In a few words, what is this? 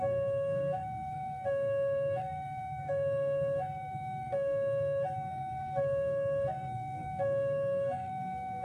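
level crossing alarm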